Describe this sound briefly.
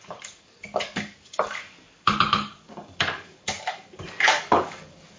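Wooden spoon stirring a watery tomato-and-mince soup in the stainless-steel inner pot of an Instant Pot: irregular sloshing and scraping, with sharp knocks of the spoon against the pot.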